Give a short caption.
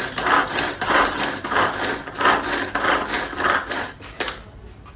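Manual pull-cord food chopper being pulled over and over, its spinning blades mincing onion, garlic, pepper and parsley in a plastic bowl.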